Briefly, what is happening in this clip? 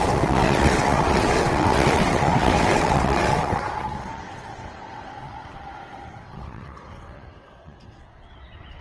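Öresundståg electric passenger train passing close by at speed.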